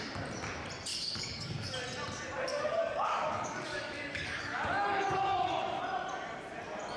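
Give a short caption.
Basketball bouncing on a hardwood gym floor during play.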